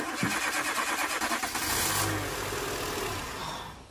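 Car engine starting, then running briefly before fading out toward the end.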